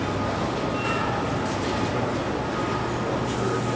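Steady rumble and low hum of machinery on a large aircraft assembly floor, with a thin high tone running through it.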